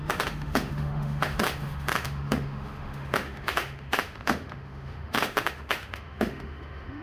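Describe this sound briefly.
Consumer firework cake, sold as Purple Chrysanthemum, firing shot after shot.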